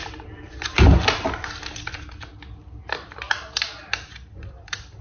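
A small plastic slime container being handled and opened: scattered small clicks and crinkles from the lid and packaging, with one loud knock about a second in.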